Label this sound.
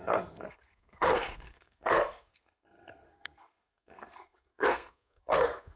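dog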